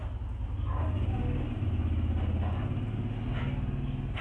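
A low engine rumble, swelling about a second in and easing after about three seconds.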